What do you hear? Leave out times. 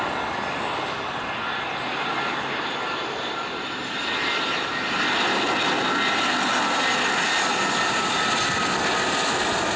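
Jet engines of an Airbus A320 airliner on approach and landing.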